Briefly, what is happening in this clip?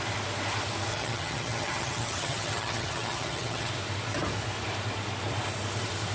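Fresh molokhia (jute mallow) leaves being stirred and turned with a spoon in a pot, over chicken frying with a steady sizzle underneath.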